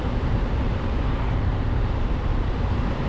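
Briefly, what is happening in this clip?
Honda CRF1100L Africa Twin's parallel-twin engine running while under way, under heavy wind rush on the microphone, at a steady level.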